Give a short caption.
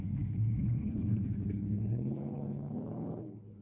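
Dodge Ram Rumble Bee pickup's 5.7-litre Hemi V8 exhaust idling loudly.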